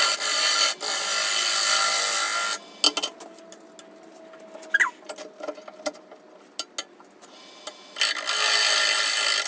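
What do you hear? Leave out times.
Bowl gouge cutting a green spalted beech bowl blank spinning on a wood lathe, a steady shearing hiss of shavings coming off.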